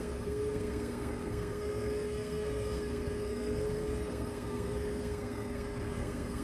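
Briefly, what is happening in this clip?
Airbrush air compressor running steadily.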